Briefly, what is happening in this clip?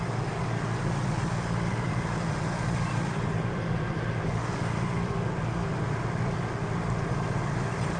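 Grasshopper 125V zero-turn riding mower running steadily under load while mowing grass, its engine and spinning blades making an even, unbroken drone.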